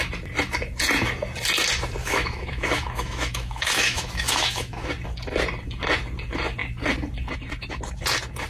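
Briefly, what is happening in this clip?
Close-up crunching and chewing of a raw green chili pepper stuffed with chopped hot peppers and sauce. Loud crisp bites come first.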